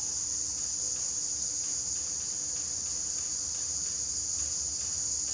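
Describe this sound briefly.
Steady, shrill insect chorus, a continuous high-pitched trill that does not let up, over a faint steady low hum.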